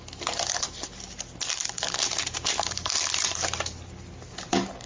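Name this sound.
wrapper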